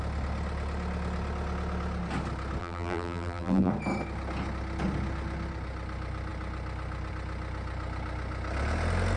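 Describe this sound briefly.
Ford 555C backhoe loader's diesel engine idling.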